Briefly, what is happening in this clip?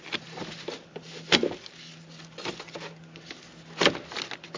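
Hands working a felt battery insulation wrap into place around a car battery: scrapes and a few sharp knocks of felt and plastic against the battery case.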